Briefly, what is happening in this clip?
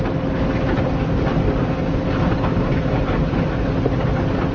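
Caterpillar 140 motor grader's diesel engine running steadily under load at a constant pitch, with the moldboard blade scraping and rattling through loose gravel.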